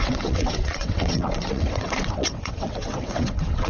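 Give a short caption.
A metal ladle stirring in a metal cooking pot.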